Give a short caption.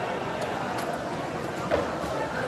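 Indistinct voices and hubbub of a busy fish market, with a few sharp knocks from a long knife cutting a tuna loin on a wooden chopping block.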